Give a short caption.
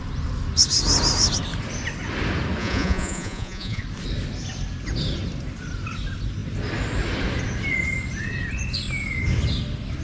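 Small birds chirping in short, scattered calls over steady outdoor background noise.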